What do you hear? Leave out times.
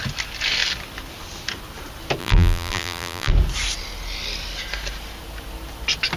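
Hands pressing a plastic door trim panel onto a Honda Accord coupe's door, the panel's retaining clips snapping home.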